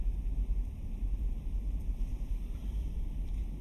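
A loud, steady low rumble of noise with no clear tone or rhythm.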